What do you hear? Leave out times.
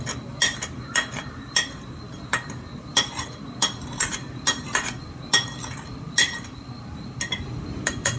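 Metal spoon clinking and scraping against a ceramic plate in irregular sharp clicks, as powdered ingredients are scraped off into a bowl.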